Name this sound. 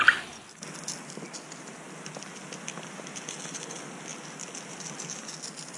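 salt shaker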